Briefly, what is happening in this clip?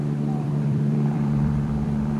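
Steady low drone of a motor or engine in the background.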